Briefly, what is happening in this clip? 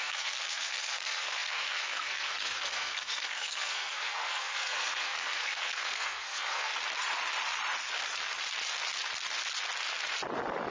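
Intermodal freight train of trailer and double-stack container cars passing close by: a steady crackling clatter and hiss of steel wheels on the rails.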